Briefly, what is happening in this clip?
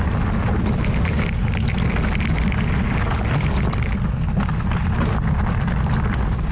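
Steady wind buffeting the camera microphone during a fast mountain bike descent, mixed with the rumble and rattle of the bike and tyres over the dirt trail.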